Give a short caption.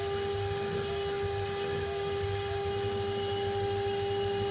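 Water-cooled spindle of a 1325 CNC router running at a steady whine while its small bit carves a relief into a wood panel, with a hiss of cutting over it. A low hum comes and goes underneath as the head moves.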